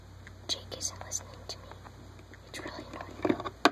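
Soft whispering, in short hissy bursts about a second in and again near the end, with a few sharp clicks and taps from plastic toy figures being handled on a hard floor.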